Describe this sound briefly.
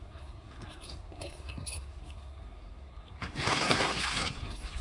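German shepherd puppy wading and splashing in shallow water in a plastic kiddie pool.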